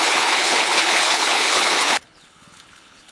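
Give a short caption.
Heavy rainstorm: dense, loud rain hiss.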